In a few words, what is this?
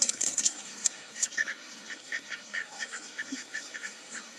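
duck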